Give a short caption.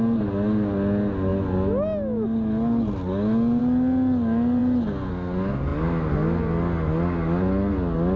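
Ski-Doo snowmobile's 850 two-stroke engine revving up and down as the throttle is worked through deep powder.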